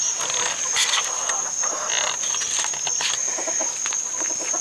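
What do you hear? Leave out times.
Backyard hens clucking quietly, over a steady high-pitched chorus of crickets, with a few light knocks.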